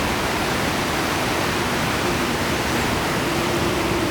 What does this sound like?
Soundscapes > Nature
Mapocho River 8516
Recording of the Mapocho River made in downtown Santiago, Chile, with a Zoom H4n Pro. Water about ten meters away; very fast and noisy current.
Mapocho, River, Santiago, Water